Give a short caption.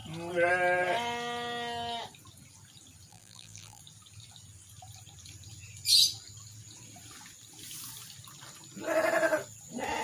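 Domestic goats bleating in a wooden goat shed.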